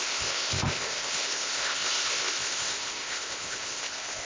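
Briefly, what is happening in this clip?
Scrambled eggs and tomato sizzling in butter in a non-stick frying pan, stirred and scraped with a silicone spatula.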